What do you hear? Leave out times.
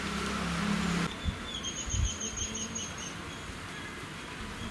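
Outdoor ambience.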